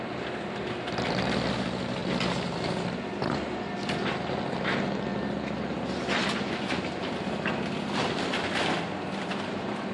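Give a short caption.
Caterpillar 315C hydraulic excavator's diesel engine running steadily as its claw tears down a building.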